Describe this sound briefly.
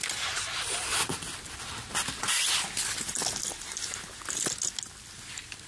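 Steel snow chain being handled and fitted around a car tyre in snow.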